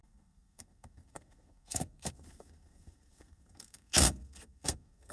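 Light clicks, clinks and knocks of hand tools being handled as one Phillips screwdriver is swapped for another; the loudest knock comes about four seconds in.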